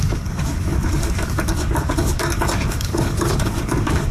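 Small L-shaped Torx key turning a Torx bolt out by hand, making light irregular clicks and scrapes over a low rumble.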